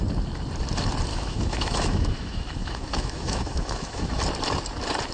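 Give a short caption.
Mountain bike rolling down a rough dirt singletrack.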